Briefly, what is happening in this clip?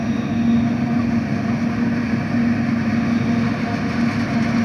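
Self-propelled forage harvester chopping maize, with a tractor pulling a silage trailer alongside: a steady drone of diesel engines and the chopping drum with a low hum, growing louder as the machines come closer.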